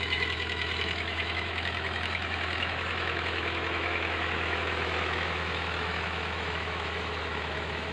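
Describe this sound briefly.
Powertrac Euro 55 tractor's diesel engine running steadily under load while it drives a rotavator through wet paddy mud, with the churn and splash of the blades and tyres in the mud.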